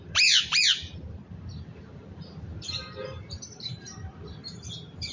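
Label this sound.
parakeet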